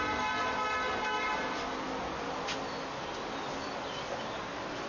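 A horn sounds a steady pitched note for a little under two seconds, swelling and dipping in level a few times. After that, steady street traffic noise continues.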